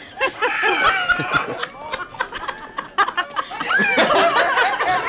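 Canned laugh track: a crowd of people laughing together, rising to a louder burst about four seconds in.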